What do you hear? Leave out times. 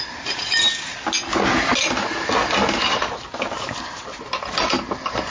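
Metal oil-burner parts clinking and clanking as they are set down and handled in a sheet-metal tray.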